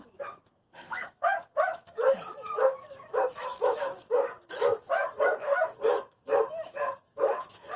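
A dog barking over and over in quick short barks, about three a second.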